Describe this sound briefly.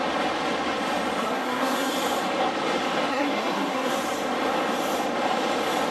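Network Rail New Measurement Train, an HST with Class 43 diesel power cars, running past.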